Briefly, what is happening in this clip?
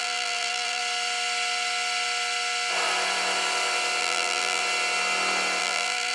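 Milling machine running a 7/16-inch carbide end mill that is side-milling a small round bar held in a collet block: a steady machine whine made of several fixed tones.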